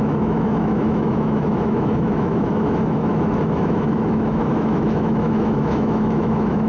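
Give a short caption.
Airbus A320 cabin noise in flight: the even drone of the jet engines and airflow past the fuselage, with a steady low hum running through it.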